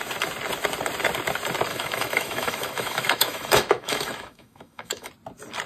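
Hand-cranked plastic circular knitting machine knitting a row, its needles clicking rapidly in a steady run, with one louder click a little before it stops. Only a few scattered ticks follow in the last second and a half.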